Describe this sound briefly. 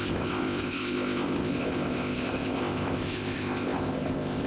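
Off-road motorcycle engine running while riding, with heavy wind noise on the microphone.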